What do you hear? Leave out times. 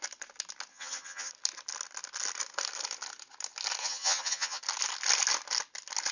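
Clear plastic packaging crinkling as it is pulled open by hand.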